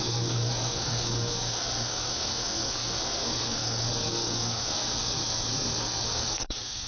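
Steady hiss with a low hum under it, broken near the end by a single click and a moment's dropout, after which the hum is gone and only the hiss goes on.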